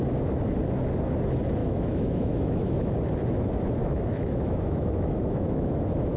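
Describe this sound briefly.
Motorcycle riding at road speed: a loud, steady rush of wind over the microphone with the engine running underneath.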